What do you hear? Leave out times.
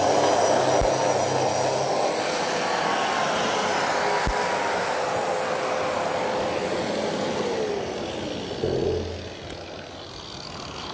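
Hilti DGH 130 concrete grinder running on a concrete wall with a VC20 vacuum cleaner extracting the dust.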